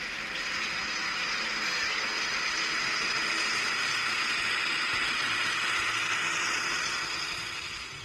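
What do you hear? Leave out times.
Recorded diesel engine sound from a model locomotive's sound decoder, played through its small built-in loudspeaker.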